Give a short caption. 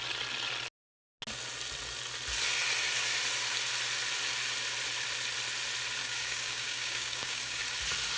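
Boiled chicken pieces sizzling as they fry in hot oil and butter in a large metal pot.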